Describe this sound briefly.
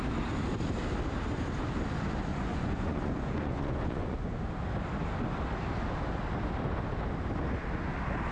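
Wind rushing over the microphone of a handlebar-mounted camera on a bicycle riding at speed, a steady rumbling noise mixed with road and traffic noise.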